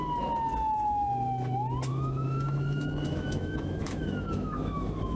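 Police car siren wailing, its pitch sliding slowly down, then back up about a second in, and down again, over steady engine and road noise from the pursuing patrol car.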